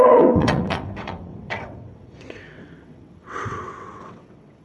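A cow mooing, one call that trails off in the first half second. A few sharp knocks follow, then a short rustle about three and a half seconds in.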